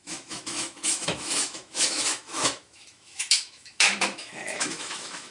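Box knife slicing through packing tape on a cardboard box in a series of scraping strokes, then cardboard rustling and rubbing as the box is handled.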